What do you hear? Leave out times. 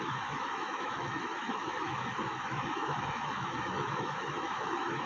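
Steady, even background noise: a continuous hiss with no speech, unchanging throughout.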